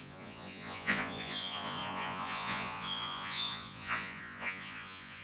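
Outdoor ambience of short, high-pitched bird chirps and whistles, the loudest about two and a half seconds in, over a faint insect hiss, with a few soft clicks.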